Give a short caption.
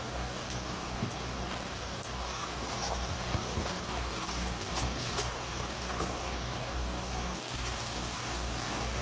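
Water sloshing and splashing in a shallow plastic tub as a dog wades and paws about in it, over the steady hum of a fan.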